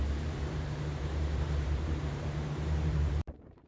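Boat engine's steady low drone under a rush of wind and water noise, cutting off sharply about three and a half seconds in to a much quieter hiss of wind on the microphone.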